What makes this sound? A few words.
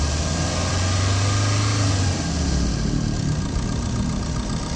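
diesel engine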